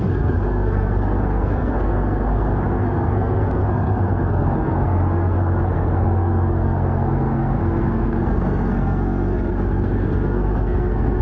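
BMW R 1250 GS boxer-twin motorcycle ridden at steady motorway speed: a constant engine drone under a steady rushing noise of the ride.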